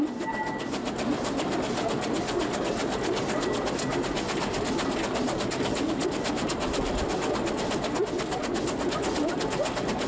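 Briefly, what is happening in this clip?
Small narrow-gauge steam locomotive running along the line, heard from its cab, with a rapid, even beat.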